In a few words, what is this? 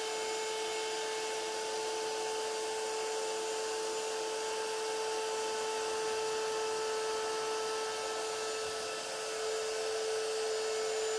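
air pump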